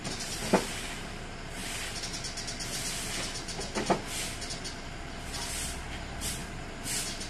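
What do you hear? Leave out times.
Stick broom (walis tingting) sweeping dry leaves across concrete.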